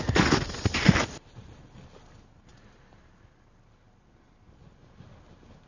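Soft crunching steps in snow with outdoor noise for about a second and a half, then an abrupt cut to near silence.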